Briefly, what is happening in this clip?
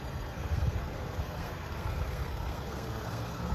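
Mercedes-Benz Sprinter van's engine idling with a steady low rumble.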